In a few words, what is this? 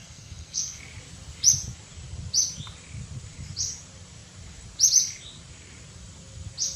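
bird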